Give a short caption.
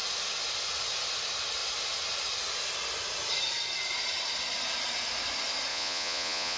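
Hilti DD 200 diamond core drill running steadily, its water-cooled core bit cutting down into asphalt: an even hiss with a steady high-pitched whine over it.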